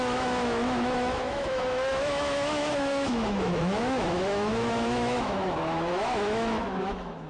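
Toyota AE86's 2AZ-FE-swapped inline-four engine held at high revs through a drift, with tyre squeal over it. About halfway through the revs dip and bounce up and down, and near the end the sound falls quieter as the car pulls away.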